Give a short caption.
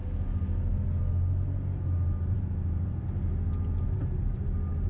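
Volvo L250F wheel loader's diesel engine running steadily under load, heard from inside the cab as a deep, even drone, with scattered knocks and rattles.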